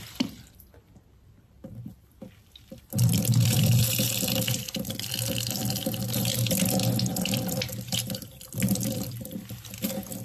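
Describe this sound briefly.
Water poured from a glass measuring cup over a head of lathered hair, splashing and draining into a kitchen sink as the shampoo is rinsed out, with hands rubbing the wet hair.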